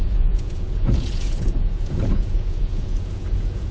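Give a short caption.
Storm wind buffeting the microphone with a heavy, constant low rumble, over the wash of Lake Erie storm waves breaking on the sea wall.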